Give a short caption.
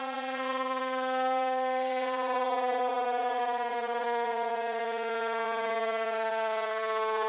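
Chrome Federal Signal Q1B electromechanical siren wailing with a slowly falling pitch as it coasts down.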